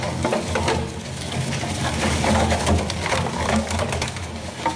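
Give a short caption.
Industrial shaft shredder running, its rotating cutter shafts chewing through black rubber ring fittings: a steady low motor and gearbox hum under dense, irregular cracking and crunching.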